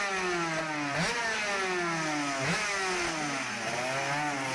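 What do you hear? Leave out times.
A 125cc two-stroke GP racing motorcycle engine being blipped on its stand.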